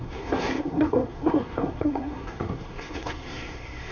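Handling on a tabletop: a quick run of light knocks and taps, then a longer paper rustle as the painting sheet is slid and turned and a paper tissue is handled.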